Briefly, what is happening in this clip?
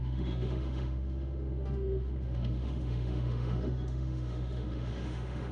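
Bobcat 763G skid steer's four-cylinder diesel engine running steadily as the machine drives and turns, with a few sharp knocks.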